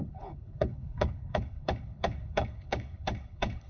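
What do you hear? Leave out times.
Hand tool striking the wood of a bench frame under construction.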